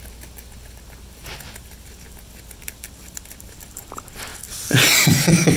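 Guinea pigs nibbling greens, faint soft ticks of chewing. About four and a half seconds in, loud rapid rustling and knocking right at the microphone.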